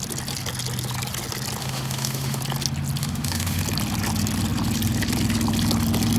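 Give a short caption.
Water pouring into a plastic bowl, a steady splash that grows slowly louder.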